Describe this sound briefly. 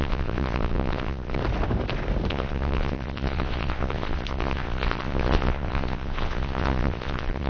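Heavy wind buffeting a camera microphone on a galloping horse, a continuous low rumble, with many rapid thuds and knocks from hooves striking the dirt track mixed in.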